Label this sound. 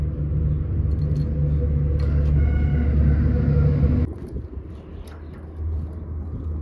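engine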